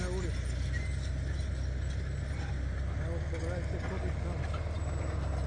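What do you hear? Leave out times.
An engine running steadily with a low, even rumble, with faint voices in the background.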